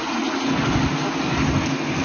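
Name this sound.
concrete mixer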